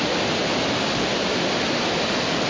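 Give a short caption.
River water flowing: a steady, even rush that does not change.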